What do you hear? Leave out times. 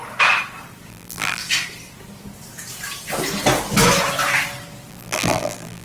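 A child drinking milk straight from a carton: a series of separate gulps and slurps with liquid moving in the carton.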